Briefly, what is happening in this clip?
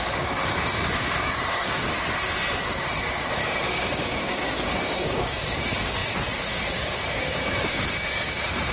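Boeing 757-200's twin turbofan engines running at taxi power: a steady jet roar with a high whine.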